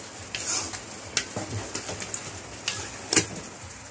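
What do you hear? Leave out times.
Wooden spoon stirring thick tomato sauce with ground meat in an aluminium stockpot: wet scraping and mixing, with a few sharp knocks of the spoon against the pot.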